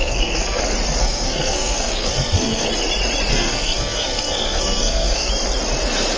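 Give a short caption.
Night chorus of crickets and other insects: a steady, high, pulsing trill throughout.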